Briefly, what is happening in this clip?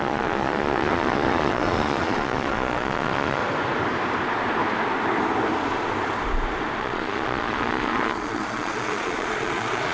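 Busy city street traffic: a steady wash of passing cars and engines.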